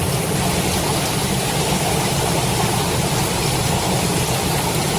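Steady rush of river water flowing over rocks, a low, even rumble without a break.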